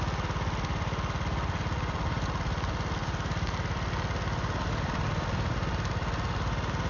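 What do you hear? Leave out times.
Motorbike engine running steadily while riding, with wind on the microphone.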